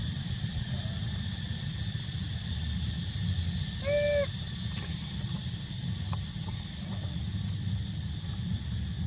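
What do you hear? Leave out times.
Forest ambience: a steady, high-pitched insect drone over a low rumble.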